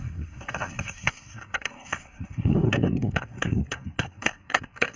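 A wooden stick tapping the edge of a thin tin-can sheet held against a rock, folding it over. There are a few scattered taps at first, then a quick even run of about four taps a second through the second half.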